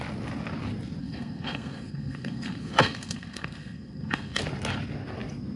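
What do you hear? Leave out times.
Digging tool striking into a termite mound.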